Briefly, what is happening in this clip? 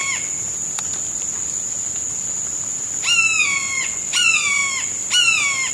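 A hawk calling.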